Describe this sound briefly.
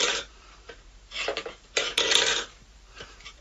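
Stainless-steel pet bowls clanking and scraping on a wooden floor in short bursts as a cat paws at them.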